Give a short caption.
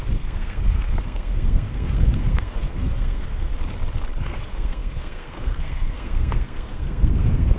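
Wind buffeting the microphone over the rattle and rumble of a mountain bike riding rough trail, with scattered sharp clicks.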